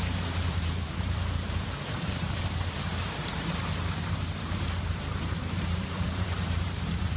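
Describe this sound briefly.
Fishing boat's engine running steadily underway, a deep drone, mixed with the rush of the wake and wind on the microphone.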